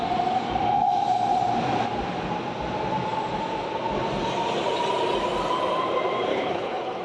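Keihan 13000 series electric train accelerating, its inverter and traction motors giving a whine that rises slowly in pitch, over the rumble of wheels on rail.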